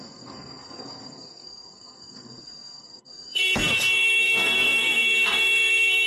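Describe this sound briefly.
Film soundtrack.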